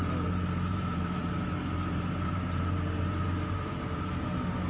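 Steady low engine drone with a thin higher whine above it, from a boat engine running at idle.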